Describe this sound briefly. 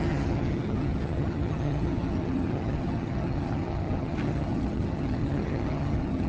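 Scania P truck's diesel engine running steadily while its loader crane is worked from the side controls.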